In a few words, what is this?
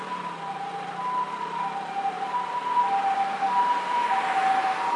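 siren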